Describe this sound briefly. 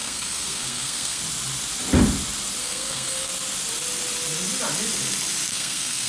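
Meat sizzling on a tabletop barbecue grill, a steady hiss.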